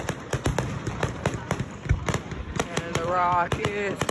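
Aerial fireworks bursting overhead: a rapid, irregular run of sharp bangs and crackles, several a second.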